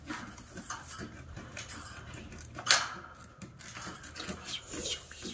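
A caged parrot gives one loud, sharp squawk about two and a half seconds in, with a few shorter, fainter calls later, over small clicks and rustles.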